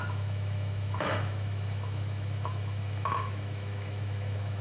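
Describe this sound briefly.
A few short, sharp clicks or knocks over a steady low electrical hum.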